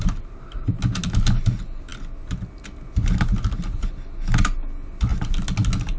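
Computer keyboard being typed on in short, irregular runs of keystrokes with brief pauses between them.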